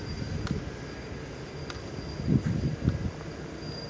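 Steady background noise of a large big-box store, an even hum and rumble, with a few soft low thumps in the second half.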